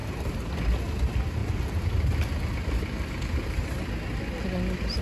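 Outdoor street ambience: an uneven low rumble of wind and traffic, with faint voices in the background about five seconds in.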